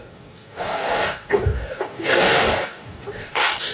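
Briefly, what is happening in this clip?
A person eating by hand.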